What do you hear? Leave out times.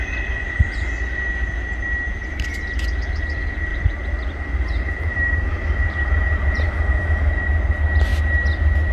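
Freight train rumbling in the distance.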